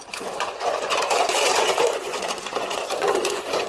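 Dishes being washed by hand in a basin of water: water sloshing and splashing, with crockery clinking against other crockery.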